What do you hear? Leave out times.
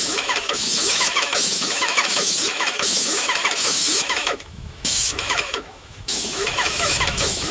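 Electric airless paint sprayer in use.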